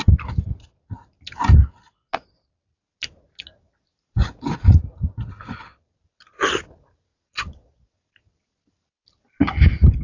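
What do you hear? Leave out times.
Close-miked chewing and mouth smacking from a person eating rice and puti fish in gravy by hand, with the wet squish of fingers scooping rice through the gravy. It comes in irregular bursts.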